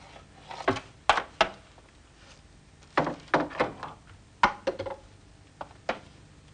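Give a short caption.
A series of irregular sharp knocks and thumps, about a dozen, some in quick pairs or clusters, over a faint steady hum.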